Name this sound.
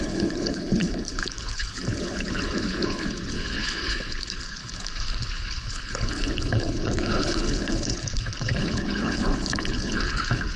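underwater water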